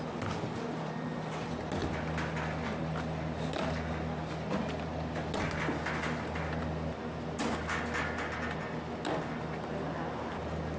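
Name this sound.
candy pulling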